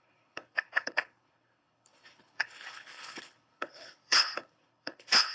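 A few light clicks and knocks, then sharp, loud hits at a steady one per second starting near the end, the beat that the dancing moves to.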